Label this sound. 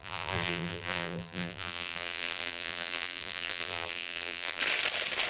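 plastic bag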